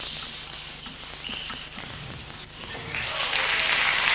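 Table tennis rally with a few sharp clicks of the ball on bats and table, then crowd applause breaking out about three seconds in, louder than the rally, as the point ends.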